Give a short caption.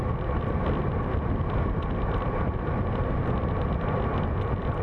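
Steady rush of wind on the camera microphone with road noise from a road bike rolling along, under a faint steady hum.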